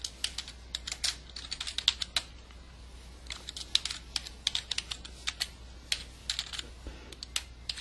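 Typing on a computer keyboard: quick runs of keystroke clicks, with a pause of about a second a little before the middle.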